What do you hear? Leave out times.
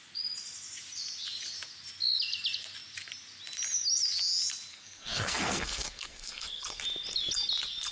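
Tape-covered paper crinkling and clicking faintly under the fingers as it is pressed and smoothed, with birds chirping in the background.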